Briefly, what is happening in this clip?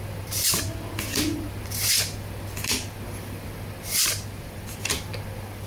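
Magic.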